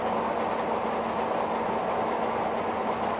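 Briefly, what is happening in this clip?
Kearney & Trecker No. 2 milling machine running under power, its large face mill taking a light finishing pass of about 10 thou across a stainless steel face. The spindle and gearing give a steady hum, with the dense grinding noise of the cut over it.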